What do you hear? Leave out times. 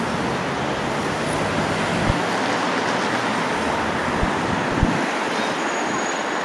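Steady city road traffic at a street crossing: cars and buses driving past with a continuous engine hum and tyre noise.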